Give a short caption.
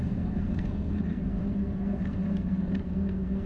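A small motor drones steadily over a constant low rumble.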